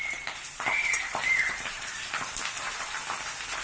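Raw chicken pieces dropping into hot mustard oil and browned onions in a kadhai, the oil sizzling and crackling with many small spatters.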